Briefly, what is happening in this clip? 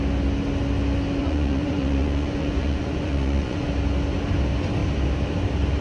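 Volvo B7TL double-decker bus under way, heard on board: its six-cylinder diesel running with a low rumble and the steady whine that gives these buses their 'hoover' nickname. The whine holds a level pitch for about half the time.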